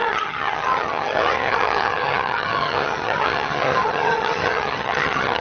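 A crowd of spectators shouting and cheering all at once, without a pause, urging on the horses during a race.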